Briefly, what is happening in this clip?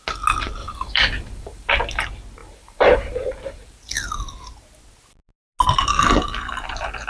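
Small plastic spray bottles and pump caps being handled.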